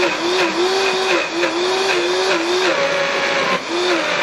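Vitamix Professional 500 blender running on thick whipped cream while the tamper is pushed down through the lid, churning it into butter. The motor pitch sags and recovers several times a second, then jumps higher about three seconds in.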